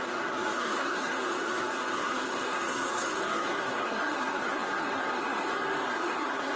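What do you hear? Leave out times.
Milling machine running a twist drill into a metal block: a steady motor and spindle whine with the light hiss of cutting.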